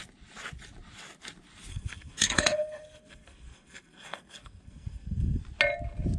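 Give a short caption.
Hand tools clinking and scraping on the steel track-tensioner fitting of a John Deere 450J dozer as it is loosened to let the track tension off. Scattered light clicks throughout.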